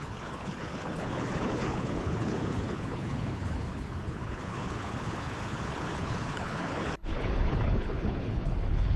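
Sea washing against a rock ledge, with wind on the microphone. After a brief dropout about seven seconds in, the wind rumble is heavier.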